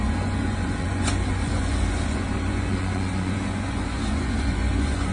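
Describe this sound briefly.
A fishing boat's engine running steadily, a continuous low drone, with a couple of faint clicks from work at the rail.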